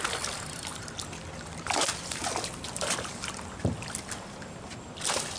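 A hooked butterfly peacock bass thrashing and splashing at the surface beside the boat, in three or four separate bursts. There is also a single sharp knock midway through.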